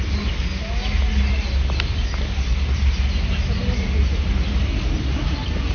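Outdoor garden ambience: a steady low rumble on the microphone, with faint bird chirps and distant voices of people talking. A single sharp tick about one and a half seconds in.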